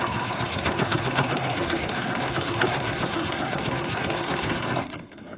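Baby Lock sewing machine with a walking foot stitching a straight quilting line through fabric and batting, running steadily and then stopping about four and a half seconds in.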